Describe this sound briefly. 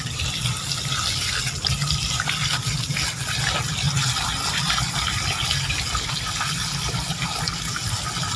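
Water from a garden hose, spread by a thumb over its mouth, splashing steadily onto a rock and bonsai roots.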